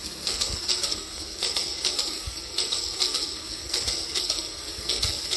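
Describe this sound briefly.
Rail King toy train running along its track.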